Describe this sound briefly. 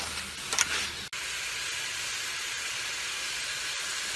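Fish and vegetables in a thick kroeung paste sizzling in an aluminium pot while a metal spoon stirs and scrapes, with sharp clinks of the spoon against the pot.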